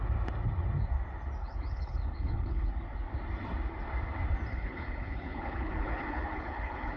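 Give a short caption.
Electric-hauled passenger train running past, its rail and running noise growing steadily louder, with wind buffeting the microphone in a low rumble.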